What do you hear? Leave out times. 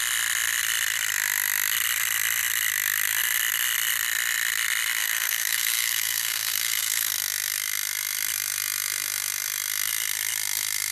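Arnold MAC 700 tin wind-up toy motorcycle's clockwork motor running in place.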